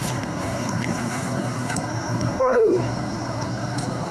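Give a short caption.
Trayer Wilderness Multi-Flame Tool fire piston being struck and drawn to light chaga tinder.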